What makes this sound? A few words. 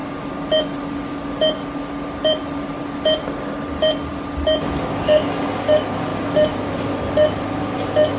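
medical monitor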